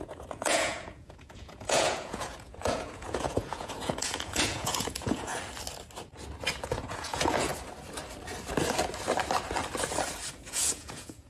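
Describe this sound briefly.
A cardboard box being torn open by hand.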